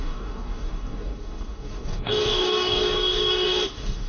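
Car horn held for about a second and a half over the low rumble of a car's cabin at speed, as a truck pulls out in front. A loud sharp thump follows near the end.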